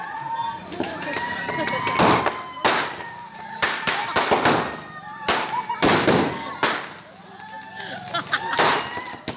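Firecrackers packed inside a burning Ravan effigy going off in sharp, irregular bangs, a dozen or so over several seconds, with people's voices shouting underneath.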